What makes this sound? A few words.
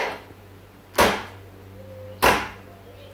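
ATV starter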